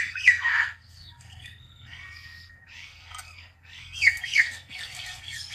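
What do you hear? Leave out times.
Parakeets squawking, Indian ringnecks and an Alexandrine: many short harsh calls, often in quick runs of two or three.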